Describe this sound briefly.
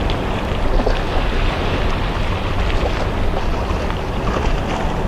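Gusty wind buffeting the microphone over the distant rushing noise of a jetfoil running at speed on its foils offshore.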